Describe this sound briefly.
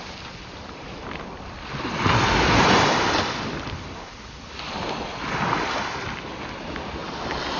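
Sea waves breaking and washing up the shore.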